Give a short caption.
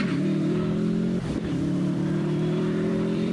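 Subaru Impreza rally car's flat-four boxer engine under hard acceleration.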